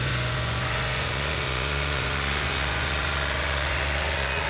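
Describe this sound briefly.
Engine of a small hydraulic-drive dump truck running at a steady, unchanging pitch as it climbs a steep slope, the engine held at constant speed while the hydraulic drive does the work.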